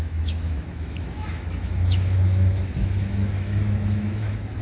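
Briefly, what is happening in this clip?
Low, steady motor-traffic rumble with a faint engine hum, while small songbirds give short high chirps several times. The hooded crow itself does not call.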